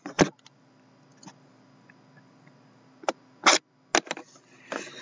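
A few sharp clicks and knocks of objects handled on a desk, the loudest a little before four seconds in, followed by a brief scuffling rustle near the end.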